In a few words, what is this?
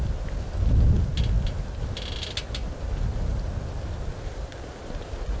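goose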